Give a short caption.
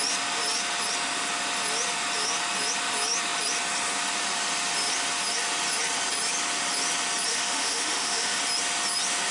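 Electric nail drill running at a steady speed with a constant whine, its burr grinding down a toenail thickened by fungal infection.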